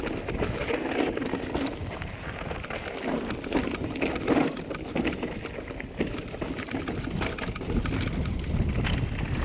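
Mountain bike riding fast over a rough, stony trail: tyres crunching over loose stones and the bike rattling with many sharp knocks, under a steady rumble of wind buffeting the chest-mounted camera's microphone.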